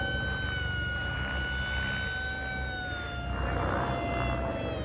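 Electric brushless motor and pusher propeller of an RC model plane in flight, a steady high whine that drops in pitch about halfway through. The plane ran noisy on this flight, which the builder traced to its motor setup.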